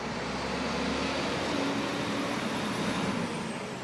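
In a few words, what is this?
garbage truck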